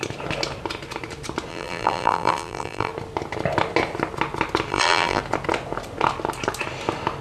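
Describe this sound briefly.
A spoon stirring two-part fiberglass resin and hardener in a plastic cup: a run of light ticks and scrapes against the cup's sides.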